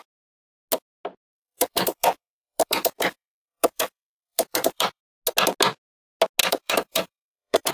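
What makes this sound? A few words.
magnet balls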